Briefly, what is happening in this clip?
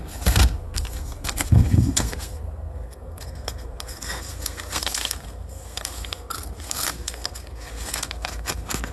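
Rustling and crinkling of small paper parts packets being handled.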